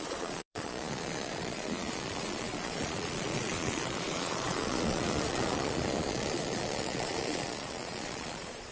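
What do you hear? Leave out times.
Small sea waves washing against a concrete jetty.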